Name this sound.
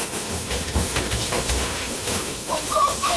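running water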